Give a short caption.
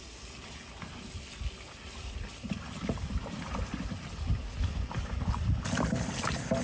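Tap water running into a plastic bowl in a stainless steel sink as cut yam pieces are washed and rubbed by hand.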